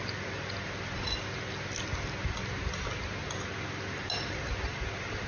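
Eating by hand from a ceramic plate: a few short, sharp clicks of fingers and food against the plate and of chewing, the loudest near the end, over a steady low hum.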